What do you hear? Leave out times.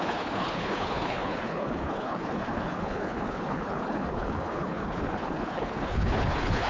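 Shallow river water rushing steadily over a stony riffle.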